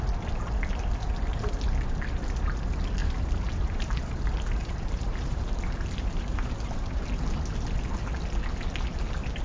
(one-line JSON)
{"title": "Brussels, Belgium - Constant rain, fast trains, low planes", "date": "2016-02-09 11:11:00", "description": "Haren is an old village on the border of Brussels, which has undergone huge changes in recent decades. A beautiful 16th century farmhouse can still be seen, there are fields and houses with large gardens. Once it was famous as a chicory growing area. Now it is surrounded by railways, motorways and the international airport. Controversy rages over the building of a new prison here. On this day it is raining again, as it has for the last 3 weeks.", "latitude": "50.89", "longitude": "4.42", "altitude": "31", "timezone": "Europe/Brussels"}